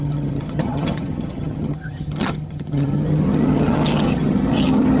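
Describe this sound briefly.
Engine and road noise inside a moving pickup truck's cabin.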